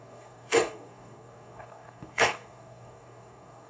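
Electrical contactors in a load-controller box clacking shut and open, three sharp clacks about a second and a half apart as the 24 volt control circuit switches the lamp loads, with a faint low hum underneath.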